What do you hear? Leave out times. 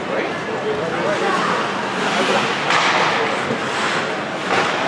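Indoor ice hockey rink during play: spectators' voices talking and calling out in a large echoing hall, with repeated sharp knocks of sticks and puck against the ice and boards.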